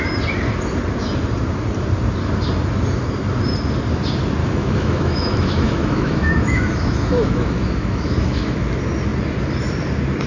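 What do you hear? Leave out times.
Outdoor ambience: small birds chirping in short calls here and there over a steady low background noise.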